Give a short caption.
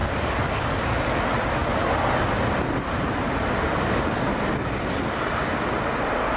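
Jet aircraft engine noise.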